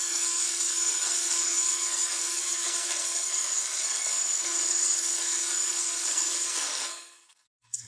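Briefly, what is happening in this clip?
Table saw running steadily with a high whine while a three-quarter-inch board is pushed over its eighth-inch blade, cutting a rabbet in repeated shallow passes in place of a dado blade.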